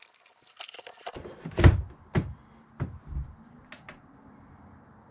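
Quick rattling clicks of wires and plastic connectors being handled, then one loud knock and several lighter knocks as a car-stereo-style head unit is pushed into its wooden cabinet opening.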